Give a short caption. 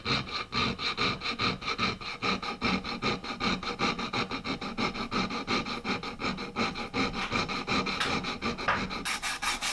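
Hand filing on a metal locomotive drive crank held in a bench vise: long runs of rapid back-and-forth rasping strokes, with short pauses.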